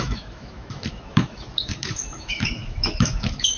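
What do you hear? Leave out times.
Basketball bouncing on a hard court amid players' running footsteps, with short high squeaks of sneakers on the court surface now and then.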